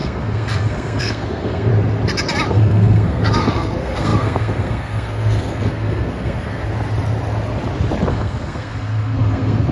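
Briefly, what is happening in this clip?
Gulls calling over the river: a series of short cries.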